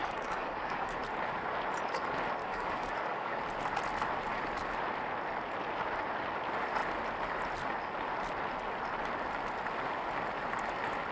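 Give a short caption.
Mountain bike rolling fast over a dirt and gravel track: a steady rushing noise of tyres and rattling bike, with several sharp knocks as it hits bumps and stones.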